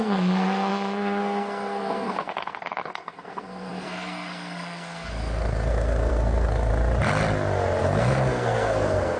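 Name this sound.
car exhaust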